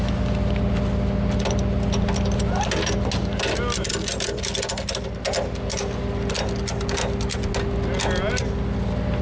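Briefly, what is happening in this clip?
Strap ratchet being cranked in a quick run of clicks, over the steady idle of a rollback tow truck's engine.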